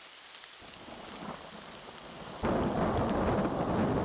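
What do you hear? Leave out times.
Thunder over steady rain.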